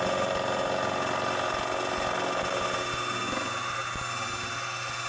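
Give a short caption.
Sherline vertical mill running, its spindle motor giving a steady whine while a radius-corner end mill plunge-cuts into the vise body, with a few sharp ticks.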